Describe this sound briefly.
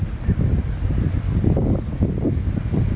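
Wind buffeting the microphone in uneven gusts, a dense low rumble, with road traffic underneath.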